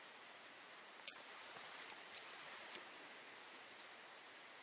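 Hazel grouse decoy whistle blown close by: two long, high, thin whistles that fall slightly in pitch, then two short notes, imitating the hazel grouse's call to lure a bird in.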